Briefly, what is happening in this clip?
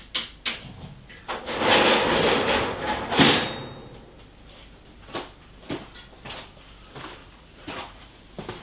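A string of sharp knocks and clunks.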